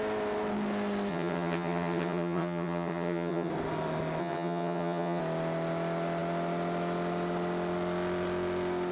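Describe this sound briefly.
Honda CBR1100XX Super Blackbird's inline-four running loud through a Takkoni exhaust with the mufflers straight-piped (dB killers out), picked up by a microphone under the seat while riding.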